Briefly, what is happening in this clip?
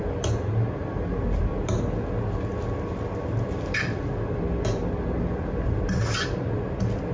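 A utensil clicking and scraping irregularly against a nonstick frying pan as fried instant noodles and scrambled egg are stirred and tossed.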